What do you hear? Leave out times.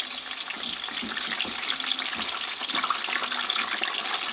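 Battered crab legs hitting hot oil in a deep pot and deep-frying.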